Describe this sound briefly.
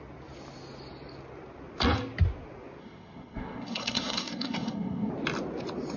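Recurve bow shot.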